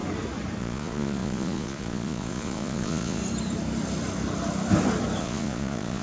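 Steady rumble of a running motor-vehicle engine and traffic, with a low hum throughout, and one short sharp knock about four and a half seconds in.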